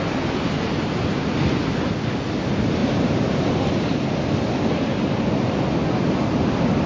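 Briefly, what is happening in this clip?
Heavy surf on a rough, storm-stirred sea: waves breaking and washing through the shallows as a continuous, steady rush of white water.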